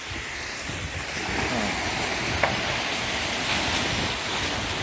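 Choppy sea water washing and slapping against the shore rocks, with wind buffeting the microphone as a low rumble.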